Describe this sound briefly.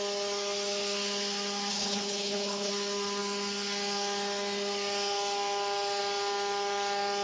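A long, steady, loud blast at one pitch sounds over a rush of water as the ship slides into the sea.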